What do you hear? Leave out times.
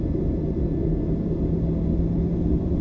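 Boeing 737-800 cabin noise: the CFM56-7B engines run steadily as the jet taxis.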